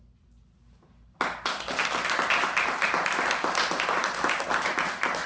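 An audience applauding: clapping begins suddenly about one and a half seconds in and keeps on steadily.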